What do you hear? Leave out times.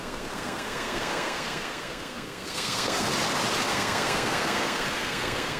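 Gentle sea waves washing onto the shore.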